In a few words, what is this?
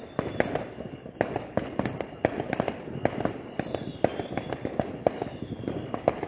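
fireworks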